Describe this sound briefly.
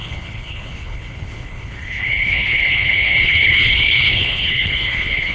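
Night insects trilling.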